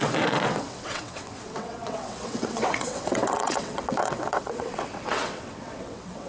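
Intermittent creaks and scratchy scraping noises with a few clicks, loudest about three seconds in.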